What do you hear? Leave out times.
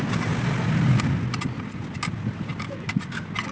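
Steady low background rumble that swells now and then, with a few light clicks and taps from handling the iron.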